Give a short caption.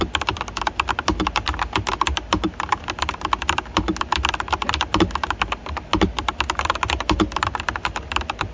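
Full-size RK mechanical keyboard with light K-white switches, typed on quickly with both hands.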